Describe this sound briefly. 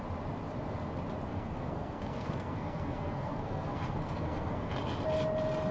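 Steady engine and road rumble heard from inside a moving city bus.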